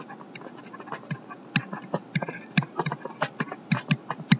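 Pen stylus tapping and clicking on a tablet PC screen during handwriting: an irregular run of short, sharp clicks, sparse at first and busier from about two seconds in.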